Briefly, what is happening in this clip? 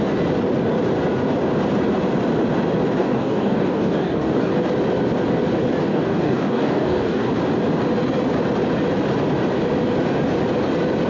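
A freight train of open-top coal hopper cars rolling past at steady speed: a continuous rumble of wheels on rail, with faint steady ringing tones over it.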